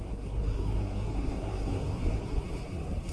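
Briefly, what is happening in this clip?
Small motorcycle's engine running under way, with wind and road noise.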